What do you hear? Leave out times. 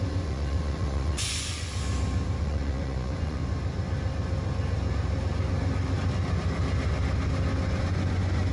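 Amtrak P42DC diesel locomotive running under power as its passenger train pulls away, a steady low engine rumble together with the rolling of the passenger cars.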